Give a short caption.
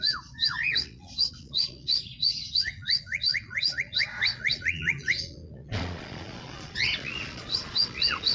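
Cockatiels calling: short squawky chirps.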